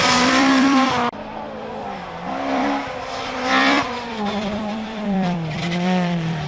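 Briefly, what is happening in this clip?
Four-cylinder engine of a small Toyota hatchback rally car revving hard. Its pitch climbs and drops again and again as it changes gear and brakes for corners, fading somewhat as the car pulls away and coming back loud as it nears.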